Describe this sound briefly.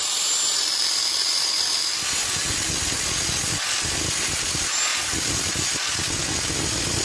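Angle grinder with a thin cut-off disc running and cutting into the steel edge of a cleaver blade, with a steady high motor whine over the grinding noise.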